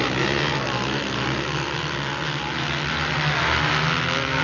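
A pack of motocross bikes racing together, several engines revving at once, their pitches overlapping and rising and falling as the riders work the throttles.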